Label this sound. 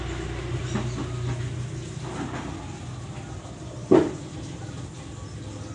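knocks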